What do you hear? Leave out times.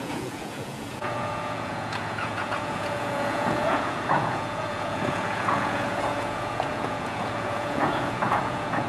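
Heavy diesel machinery and trucks running in several short clips cut one after another.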